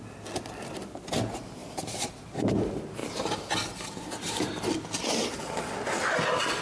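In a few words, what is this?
router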